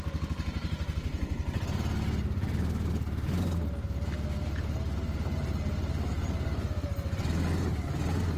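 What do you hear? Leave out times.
Small gasoline engine running steadily just after starting, its pitch wavering up and down with the throttle.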